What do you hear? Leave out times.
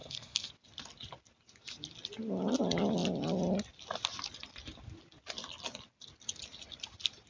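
Several cats chewing dry kibble: faint, quick crunching and clicking.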